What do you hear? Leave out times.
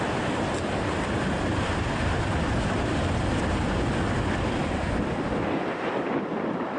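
High-speed trains rushing past at speed, including a Eurostar, with loud steady wind and rail noise.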